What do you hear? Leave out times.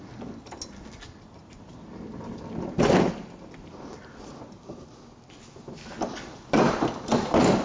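SawStop Jobsite Pro table saw on its metal wheeled stand being slid out of a pickup bed and set down on its wheels: a series of heavy clunks with scraping and rattling between them.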